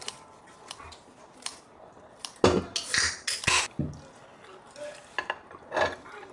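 Kitchen utensils clinking against dishes and pans, with a louder, longer scrape about two and a half seconds in.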